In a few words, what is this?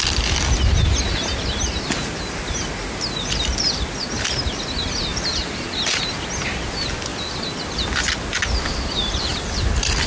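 outdoor ambience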